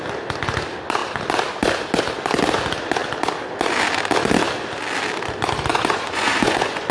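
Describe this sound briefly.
Fireworks display going off in quick succession: many sharp bangs with crackling between them, without a pause.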